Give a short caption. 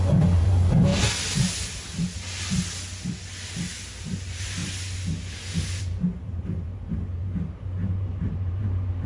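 JNR Class C11 steam tank locomotive (C11 325) pulling away with a train.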